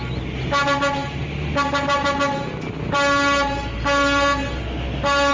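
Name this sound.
truck horn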